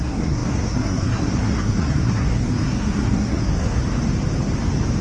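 Outdoor ambience: a steady low rumble of wind buffeting the microphone, with a faint steady high hiss above it.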